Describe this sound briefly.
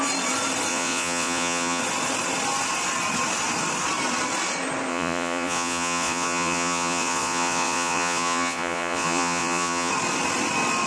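Benchtop table saw running and ripping a rough-sawn board lengthwise along the fence. It is loud and steady, and its hiss shifts a few times as the blade loads in the wood.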